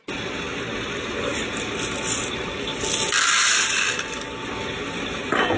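Freshly roasted coffee beans poured from a perforated metal roaster chamber into a plastic tray on a scale: a rattling pour lasting about a second, over a steady background hiss. A single sharp knock follows about two seconds later.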